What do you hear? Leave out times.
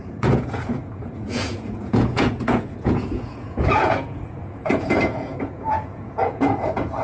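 Kitchen handling noise at the stove.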